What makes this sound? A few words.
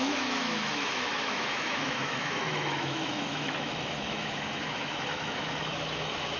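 boat engine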